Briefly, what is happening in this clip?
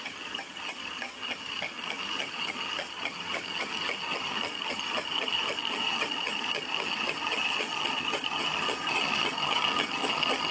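Steam traction engine running as it travels, towing a threshing drum, with a steady fast rhythmic beat and a steady high tone over it.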